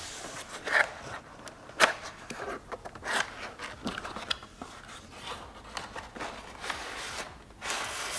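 Cardboard knife box being handled and opened: scattered taps, scrapes and rustles of cardboard, then a steady rustle for about a second and a half near the end as the inner cardboard sleeve slides out of the outer box.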